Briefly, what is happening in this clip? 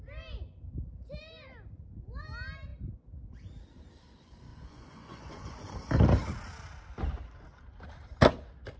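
Traxxas Stampede 4x4 VXL RC monster truck running across grass, its brushless electric drive whining as it speeds up. Several sharp knocks and bangs come as it hits the ramp and strikes the shed roof.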